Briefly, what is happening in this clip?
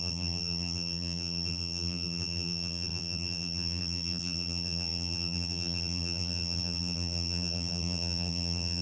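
Cicadas droning steadily at a high pitch, an unbroken buzz that holds two tones.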